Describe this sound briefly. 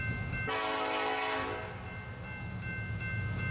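Approaching diesel freight train led by an EMD SD70ACe locomotive.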